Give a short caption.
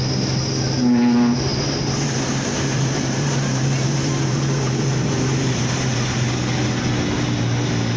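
Hino Ranger SG260Ti truck's diesel engine running steadily under a heavy load, heard from inside the cab.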